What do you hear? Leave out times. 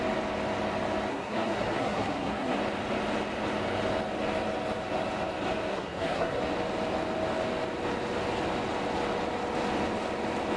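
T2120 deep hole drilling machine running under power: a steady mechanical hum and whine with several held tones that fade and come back over time.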